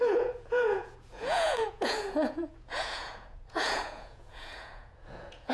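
A man and a woman laughing breathlessly while hugging: about a dozen short bursts of laughter and catches of breath, several in a high voice that falls in pitch.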